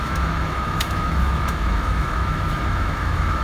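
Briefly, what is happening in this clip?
A steady low hum with a thin steady whine inside a car's cabin, with scattered light clicks and rattles of a car key being handled.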